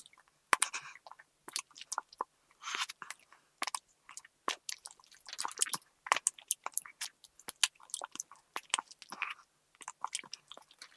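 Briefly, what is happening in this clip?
Close-up biting and chewing of Apollo straw candy: teeth crunching along the thin plastic straws and the sugary filling inside, in a dense run of small crisp crackles and clicks.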